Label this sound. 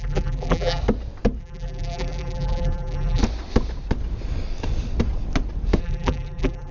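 wood knocking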